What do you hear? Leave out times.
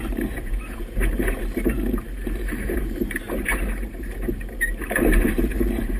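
Wind buffeting the camera microphone with a heavy rumble, over choppy water sloshing and slapping against a boat's hull in uneven surges.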